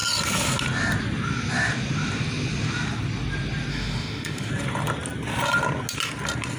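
A spoon stirring boiled chickpeas in a metal bowl, clinking and scraping against the bowl at the start and again near the end, with a quieter stretch between.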